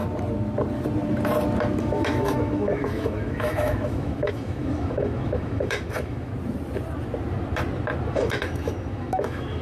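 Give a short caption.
Kitchen knife chopping button mushrooms on a cutting board.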